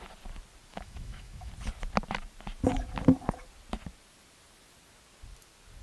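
Scattered clicks and light knocks of small computer-case parts and packaging being handled on a table. They stop about four seconds in, and there is one more click near the end.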